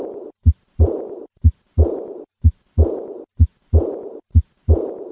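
Heart sounds of aortic regurgitation heard by stethoscope, about one beat a second. Each beat is a short first-sound thump, then the second heart sound followed at once by an early diastolic murmur that fades away (decrescendo).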